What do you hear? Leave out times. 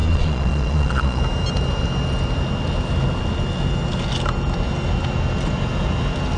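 Electric RC rock crawler working slowly over rock: a faint steady motor whine, with a few sharp clicks and knocks.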